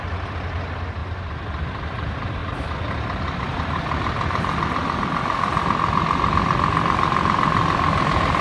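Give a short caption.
Scania tractor unit's diesel engine running as the truck drives slowly past at close range, growing louder as it comes alongside and easing off as it moves away.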